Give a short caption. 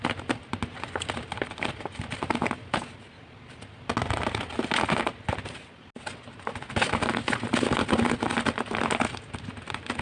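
Crinkling and rustling of tape-covered paper, in irregular bursts with sharp crackles, as a handmade paper pouch is opened and a tape-wrapped paper squishy is pulled out and handled.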